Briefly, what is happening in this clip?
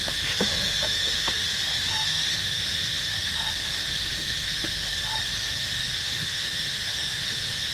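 Steady insect chorus, a continuous high buzzing at several pitches.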